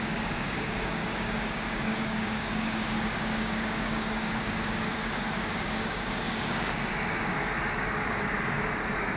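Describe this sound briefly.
WAG-9HC electric locomotive standing with its auxiliaries running: a steady rushing hum of blowers and cooling fans.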